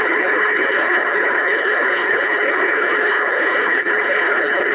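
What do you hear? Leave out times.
Uniden Bearcat 980SSB CB radio hissing with steady static through its speaker on AM channel 28, a narrow band of noise with no voice.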